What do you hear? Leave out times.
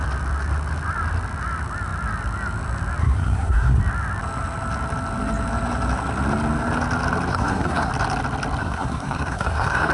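Electric motor of an E-flite T-28 Trojan RC plane whining steadily in flight and on its landing approach, with birds calling and wind rumbling on the microphone.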